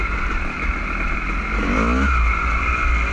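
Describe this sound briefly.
Dirt bike engine revving up and easing off again and again as it rides a trail, heard through a helmet-mounted camera.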